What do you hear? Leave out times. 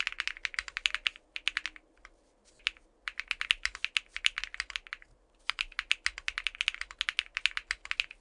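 Ginkgo65 mechanical keyboard with linear switches being typed on fast and continuously, a dense run of crisp key clacks.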